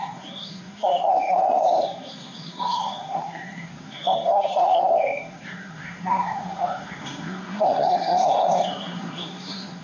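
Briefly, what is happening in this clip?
Spotted dove (derkuku) cooing over and over.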